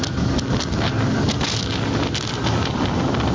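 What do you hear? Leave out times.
Snowmobile engine running under way, its pitch rising and falling with the throttle, with wind noise on the microphone and occasional knocks and rattles.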